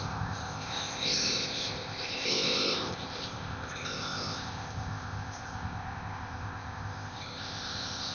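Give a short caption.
Losi DBXL-E 2.0 electric buggy with a Castle Mamba XLX and a 2028 sensored brushless motor driving on grass. The motor whines in repeated swells as it speeds up and slows down.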